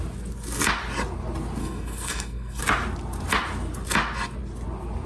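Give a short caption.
Kitchen knife chopping broccoli on a plastic cutting board.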